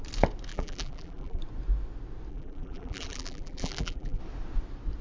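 Clear plastic cover film of a diamond-painting canvas crinkling in short bursts as it is peeled back and laid down again, with a few sharp clicks in between.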